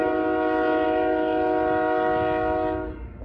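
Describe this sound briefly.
Diesel freight locomotive's air horn sounding for a grade crossing.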